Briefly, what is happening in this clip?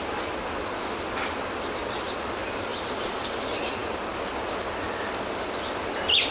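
House finches chirping: scattered short high chirps.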